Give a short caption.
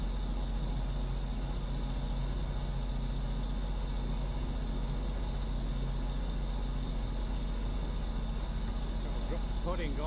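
Sea-Doo Speedster 150 jet boat's supercharged engine running steadily while the boat cruises slowly. It makes a steady low hum with a thin high whine above it.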